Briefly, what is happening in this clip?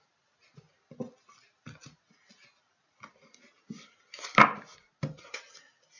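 A deck of tarot cards shuffled by hand.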